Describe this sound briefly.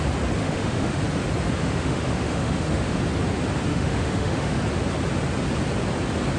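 Mountain waterfall cascading over rock slabs: a loud, steady rush of white water.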